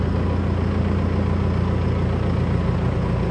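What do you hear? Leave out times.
John Deere 6430 tractor's diesel engine idling steadily.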